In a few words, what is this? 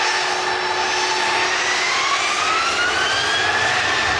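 jet engine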